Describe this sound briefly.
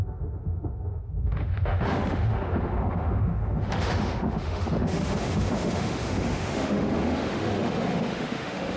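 Hurricane storm.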